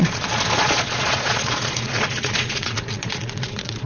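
Small clear plastic bags of diamond-painting resin drills crinkling as they are handled and sorted through by hand, a steady run of small irregular crackles.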